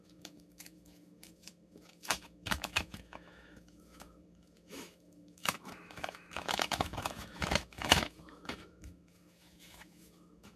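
Paper wax-pack wrapper of a pack of baseball cards being torn open and crinkled by hand. It comes as irregular rustles and sharp rips, busiest and loudest from about five and a half to eight and a half seconds in.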